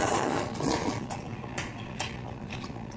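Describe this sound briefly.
Close-up eating sounds of spicy mixed cold noodles: chewing and slurping.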